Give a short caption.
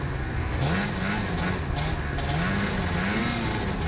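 Snowmobile engine running hard under way, its pitch rising and falling in repeated quick swells.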